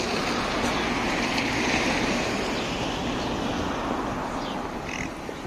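Street traffic: a passing car's steady rushing noise that swells for a couple of seconds and fades away, with a few short bird chirps near the end.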